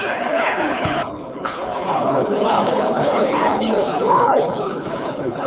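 Several people's voices talking and calling over one another, a general chatter of spectators and people around a football pitch. The sound changes abruptly about a second in, as one recording gives way to another.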